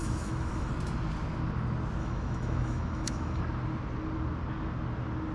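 A steady low motor hum with a few held tones, and a single sharp click about three seconds in.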